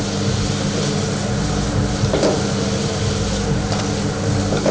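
Steady, loud mechanical drone of restaurant kitchen equipment, with several low tones held over a noisy rush. Brief short sounds rise above it about two and a half seconds in and again near the end.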